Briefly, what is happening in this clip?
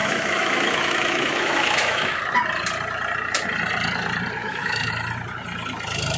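Diesel tractor engines running and pulling through mud, with scattered clattering from the machinery.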